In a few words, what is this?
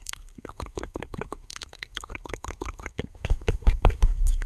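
pencil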